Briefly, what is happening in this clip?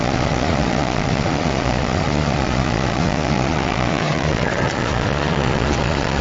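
Swollen, fast-flowing river rushing in a steady roar.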